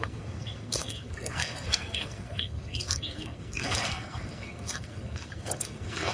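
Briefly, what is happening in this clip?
Small waves lapping and washing against rocks and pebbles at the water's edge in irregular, quiet splashes, with a few short bird chirps scattered through.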